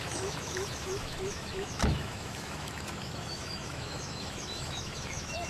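A car door shut once: a single sharp thump about one and a half seconds in. Outdoor background with many quick, high chirps throughout.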